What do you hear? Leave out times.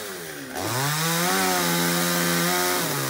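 Small top-handle two-stroke chainsaw revving.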